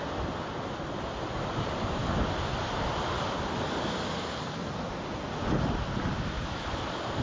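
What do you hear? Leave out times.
Ocean surf breaking and washing against a rock ledge, with gusting wind buffeting the microphone.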